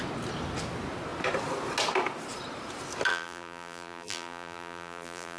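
Light clicks and clinks of curtain clips on a bamboo pole as fabric curtains are hung and straightened, sharpest about one, two and three seconds in.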